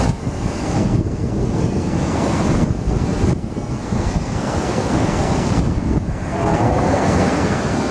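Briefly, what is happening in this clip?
Wind rushing over the microphone, a loud noise that swells and drops back in gusts.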